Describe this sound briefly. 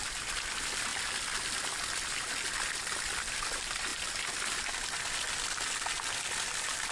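Steady gush of pumped well water spraying out of a PVC pipe outlet and splashing onto leafy plants.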